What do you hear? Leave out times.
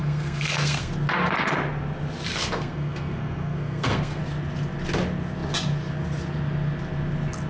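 A knife and pieces of elk meat being handled on a cutting board: scattered short knocks and clicks as the knife cuts and is set down and the meat is moved. Under them runs a steady low hum.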